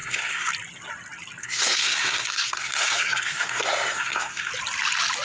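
Hooked carp splashing and thrashing at the surface of shallow water as it is drawn in to the shore. The patter of small splashes and sloshing starts about one and a half seconds in and keeps on.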